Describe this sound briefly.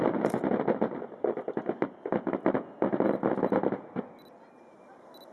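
Aerial fireworks going off in a rapid barrage: sharp shell reports over a dense rattling crackle.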